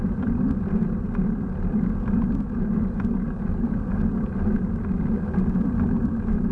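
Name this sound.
bicycle wind noise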